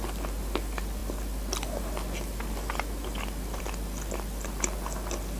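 Close-miked biting and chewing of a KFC 'Bigger' chicken burger: a run of small, scattered wet mouth clicks and light crunches, over a steady low hum.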